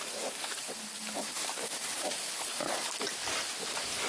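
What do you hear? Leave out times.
Pigs grunting: a sow and her newborn piglets, many short grunts in quick succession.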